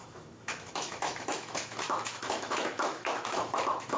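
A small group of people applauding a speaker. The individual hand claps are distinct, starting just under a second in.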